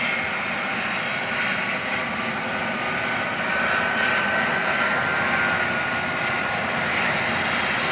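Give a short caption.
Eurocopter EC135 air-ambulance helicopter running on the ground: a steady rush of rotor and turbine noise with a high turbine whine.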